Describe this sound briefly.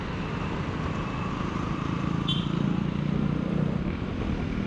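Kymco Like 125 scooter's single-cylinder four-stroke engine running while riding, mixed with steady road and traffic noise.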